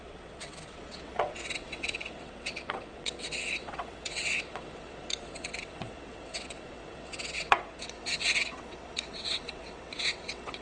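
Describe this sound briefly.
Y-shaped vegetable peeler scraping the skin off a raw potato in short, quick strokes, repeated irregularly, with a few light knocks in between.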